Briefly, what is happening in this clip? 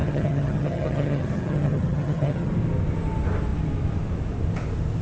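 Keikyu 800 series electric train running, heard aboard motor car DeHa 812-2: the traction motor and gear whine falls steadily in pitch over the rumble of wheels on rail as the train slows. A few sharp clicks sound along the way.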